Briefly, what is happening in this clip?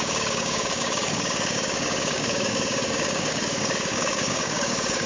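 Two Maytag two-stroke washing machine engines running together, a loud, steady, rapid popping exhaust beat.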